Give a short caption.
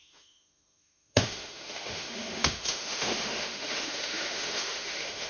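Insects drone steadily at a high pitch.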